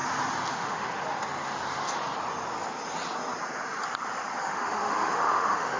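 Steady road traffic noise from passing cars, swelling a little past the middle.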